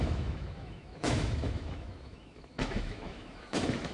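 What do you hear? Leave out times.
Aerial firework shells bursting in the sky one after another.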